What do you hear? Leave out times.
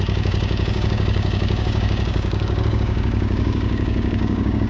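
Adventure motorcycle engine running under way on a gravel track, with tyre and wind noise.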